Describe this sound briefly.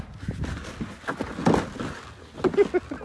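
A calf's hooves knocking and scraping on a black feed trough as it scrambles over it and tumbles down beside it, a string of irregular sharp knocks.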